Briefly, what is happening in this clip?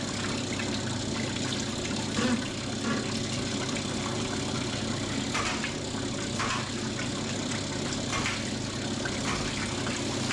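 Cylinder honing machine running steadily, with honing oil flowing over the work, for the finishing pass on finer stones in a BSA motorcycle cylinder bore.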